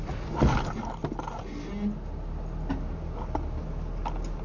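Jeep Wrangler coming down onto a rock with a loud metallic bang about half a second in, which the driver takes to be the rock slider hitting. Scattered clinks and knocks follow over the low hum of the idling engine.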